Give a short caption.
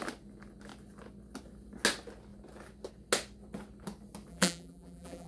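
Plastic tackle box being closed and handled, its plastic latches clicking shut.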